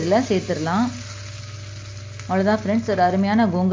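Hot-oil tempering of mustard seeds, urad dal, red chillies and curry leaves sizzling as it is poured onto gongura thokku paste. A person's voice sounds over it in the first second and again in the last second and a half.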